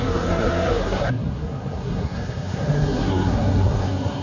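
Motor vehicle engines running in a street, a steady low rumble of traffic. The sound changes abruptly about a second in.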